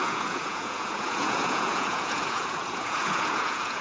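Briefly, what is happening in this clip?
Sea surf washing up a beach.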